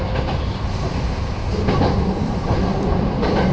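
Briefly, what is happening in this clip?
Nose Electric Railway 7200 series electric train running along the line: a steady rumble of wheels on rail.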